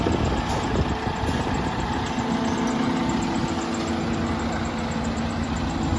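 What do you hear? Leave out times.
Fire engine's diesel engine idling steadily.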